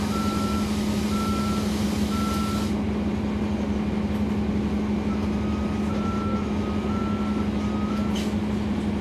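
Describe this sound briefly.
Inside a NABI 416.15 transit bus, its Cummins ISL9 diesel engine running with a steady hum.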